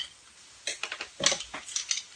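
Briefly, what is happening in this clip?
A knife tapping and scraping against a shallow metal künefe plate in scattered, irregular clicks as shredded kadayıf dough is pressed down and spread in it.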